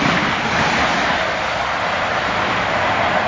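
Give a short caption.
High Speed Train with Class 43 diesel power cars passing through the station without stopping.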